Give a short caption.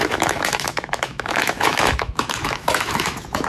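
Plastic packaging of an instant noodle kit crinkling as its sachets and bags are handled and laid out.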